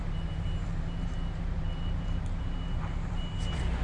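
Truck's reversing alarm beeping: a high tone in short, evenly spaced beeps, a little more than one a second, over the steady low drone of the lorry's engine as it reverses.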